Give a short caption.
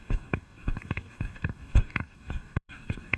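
A horse cantering on grass, picked up by a camera strapped to the rider's chest: a quick, uneven run of hoofbeats mixed with sharp clicks and rattles from the saddle and bridle.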